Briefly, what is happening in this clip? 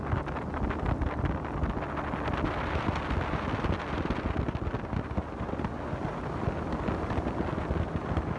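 Motorboat engine running steadily while the boat travels, with wind buffeting the microphone.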